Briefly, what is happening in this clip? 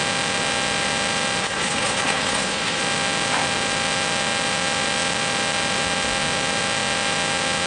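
Steady hiss with a constant electrical hum and a thin steady tone: the background noise of a quiet room recording, with no other sound standing out.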